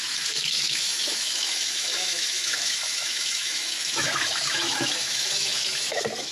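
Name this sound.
running water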